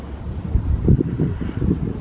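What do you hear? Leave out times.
Wind buffeting the microphone.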